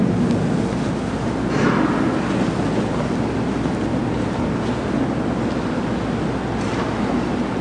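Steady hiss of room noise in a large church, with a few faint brief sounds over it, the strongest about one and a half seconds in.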